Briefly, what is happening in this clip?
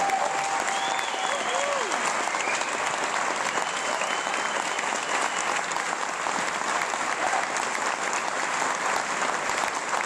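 An audience applauding steadily.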